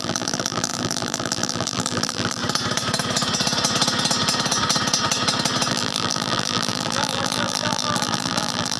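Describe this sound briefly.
Yamaha 125ZR's two-stroke single-cylinder engine running through a custom chrome exhaust pipe, a fast steady pulsing.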